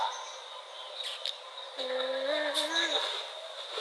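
A woman's voice giving a short hum about halfway through, over a steady hiss and a faint, thin high whine.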